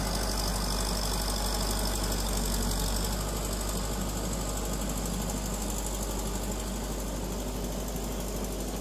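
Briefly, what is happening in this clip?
Compact tractor engine running steadily while its front loader lifts a log from the water with a grapple.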